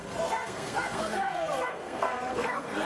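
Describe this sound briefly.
Many harnessed sled dogs yelping and barking at once, a continuous chorus of overlapping rising and falling yips, with crowd voices underneath.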